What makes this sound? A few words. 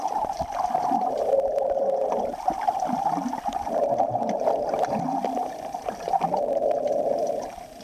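water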